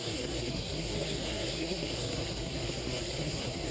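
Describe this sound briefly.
Aero L-29 Delfín's Motorlet M-701 turbojet and rushing airflow heard from inside the cockpit.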